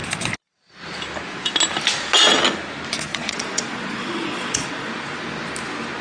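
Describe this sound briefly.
Ceramic and glass clinking.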